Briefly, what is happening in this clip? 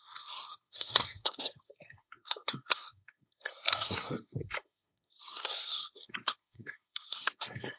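Dry weeds and grass rustling and crackling in irregular short bursts, with scattered clicks, as a measuring tape is pulled through the plants and they are pushed aside by hand and underfoot.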